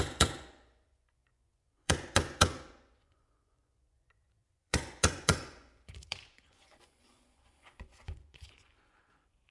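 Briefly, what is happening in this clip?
A hammer striking a nail punch to drive nails flush into the cedar rim of a wooden beehive floor.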